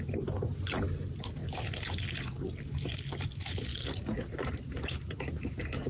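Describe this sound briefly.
A person biting and chewing a spice-crusted roasted chicken drumstick close to the microphone: a steady run of small wet clicks and crackles from mouth and crust.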